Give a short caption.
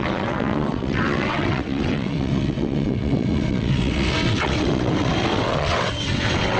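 Radio-controlled model helicopter in flight: its motor and rotor whine shifts up and down in pitch as it manoeuvres.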